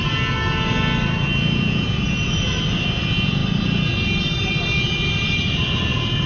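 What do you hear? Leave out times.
Gridlocked traffic heard from a motor scooter: a steady low engine and traffic rumble, with horns sounding on and off as drawn-out high tones.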